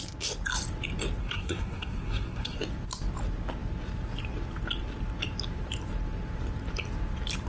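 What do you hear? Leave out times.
A person biting and chewing crisp fried food close to the microphone, with many short, sharp crackling crunches.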